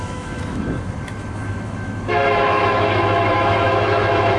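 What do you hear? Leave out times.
Union Pacific SD70M diesel locomotive's air horn blowing for a road crossing.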